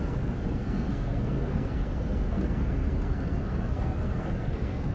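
City street ambience: a steady low rumble of passing traffic, with no single event standing out.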